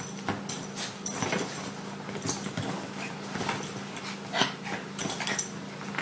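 Two small dogs play-wrestling on a leather couch: scuffling, with quick scratches and knocks of paws and claws on the leather and the odd soft dog sound.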